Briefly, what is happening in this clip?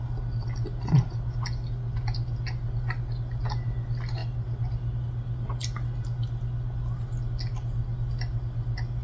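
Close-miked chewing and mouth sounds of a person eating chicken, with many small scattered clicks, over a steady low hum.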